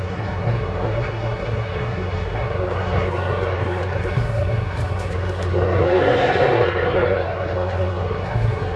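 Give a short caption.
Steam whistle of the C56 steam locomotive.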